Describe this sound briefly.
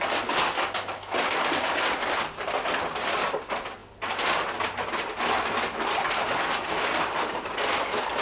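Crackling and crunching of crisp potato chips.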